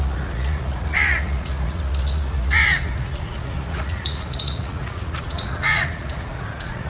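A crow cawing: four single calls spaced about one and a half to three seconds apart, with brief high chirps around them.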